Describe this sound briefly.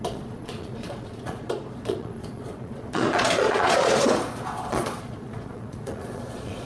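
Hands fumbling at a refrigerator: a few light knocks and clicks.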